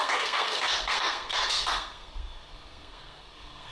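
Small audience applauding, the clapping dying away about two seconds in.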